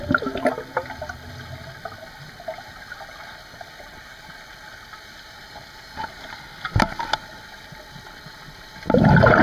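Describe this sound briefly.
Recorded underwater.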